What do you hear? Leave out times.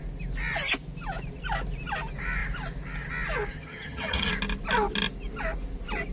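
Grey francolin chicks peeping continuously.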